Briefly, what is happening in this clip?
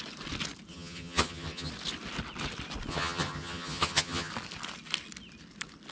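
Dry leaves and wood-chip mulch rustling and crackling close up as a beet is grasped by its leaves and worked loose from the ground by hand, with a few sharp snaps and crunches among the rustling.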